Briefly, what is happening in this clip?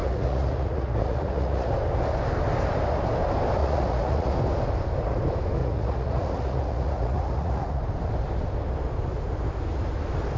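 Steady road and wind noise of a car driving, an even low noise with a hiss on top and no sudden changes.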